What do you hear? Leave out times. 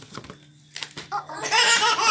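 Baby laughing in high-pitched bursts that break off and start again.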